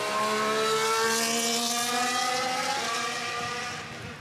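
A 2022 Formula 1 car's turbocharged V6 hybrid power unit accelerating past on a wet track, its engine note rising steadily in pitch over a hiss of tyre spray, then fading away in the last half second.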